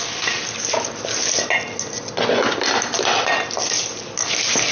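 Tabbouleh of sprouted quinoa and chopped herbs being tossed by hand in a stainless steel bowl: irregular rustling and scraping strokes, with knocks and clinks of the metal bowl.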